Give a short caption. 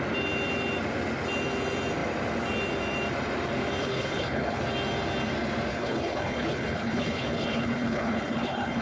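Diesel engine of a combine harvester running steadily.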